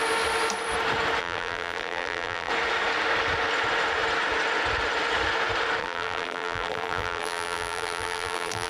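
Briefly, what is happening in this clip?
Metal lathe running under cut, a carbide insert turning down a step on the outside of a metal bushing ring: a steady machine drone with a hum.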